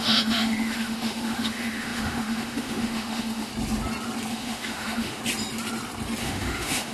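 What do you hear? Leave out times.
A flock of zebra finches calling in short repeated notes.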